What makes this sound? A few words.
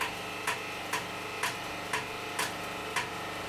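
hydraulic press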